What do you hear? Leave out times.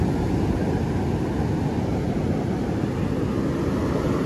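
Surf breaking and washing up the beach.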